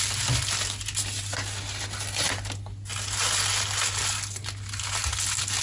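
Tissue paper rustling and crinkling in the hands, with a few faint clicks, while a sticker is peeled from its backing to seal the wrapped bundle.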